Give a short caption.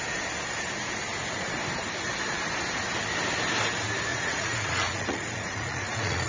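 Pressure washer jet hissing steadily as it sprays water onto a motorcycle's bodywork and wheel.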